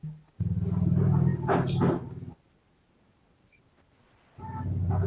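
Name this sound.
microphone hum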